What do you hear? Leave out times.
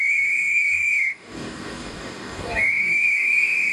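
Railway whistle sounding the departure signal.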